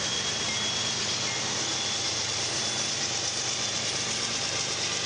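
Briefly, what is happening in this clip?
Union Pacific freight train rolling past, a steady loud rumble and clatter of wheels on rail with long, high squealing tones from the wheels.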